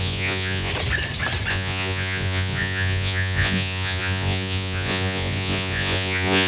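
A steady, high-pitched chorus of insects that never lets up.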